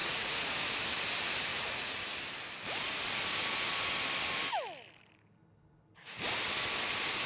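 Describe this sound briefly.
Die grinder with a small abrasive disc grinding the anodized coating off a small metal fitting.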